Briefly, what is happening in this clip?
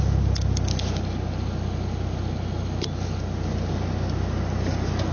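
Car heard from inside the cabin.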